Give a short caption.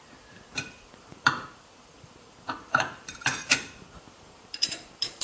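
Steel dado stack blades and chippers clinking against one another and the table saw's arbor as they are fitted by hand.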